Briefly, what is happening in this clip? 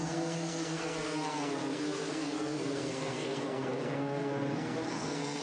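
A pack of dirt bike engines running hard together at racing speed, several engine notes at once with pitches rising and falling.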